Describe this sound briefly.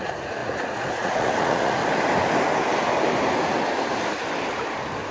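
Small sea waves breaking and washing up the beach.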